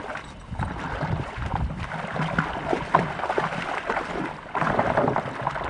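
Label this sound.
water splashing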